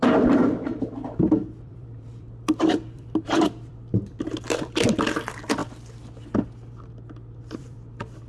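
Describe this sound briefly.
Trading-card packaging handled by hand: a string of sharp clicks, taps and knocks as a cardboard card box is worked open.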